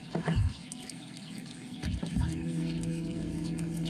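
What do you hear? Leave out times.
Birds chirping faintly at dawn, many short high calls.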